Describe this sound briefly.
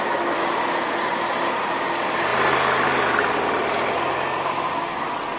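Cars moving slowly through a parking lot.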